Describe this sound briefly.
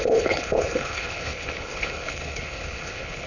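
Sliced red onions sizzling in oil in a metal pot.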